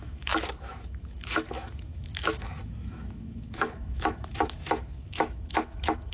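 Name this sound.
knife chopping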